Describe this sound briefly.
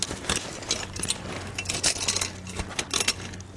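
Duke 330 Magnum steel body-grip trap and its wire clinking and rattling as it is handled and set, with many scattered metallic clicks. Water splashes and sloshes in a few bursts.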